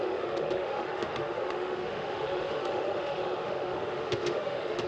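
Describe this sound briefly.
G scale model train running along the track: a steady whir of its motor, gearing and wheels on the rails.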